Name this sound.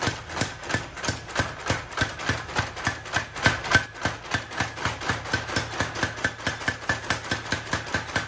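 hammer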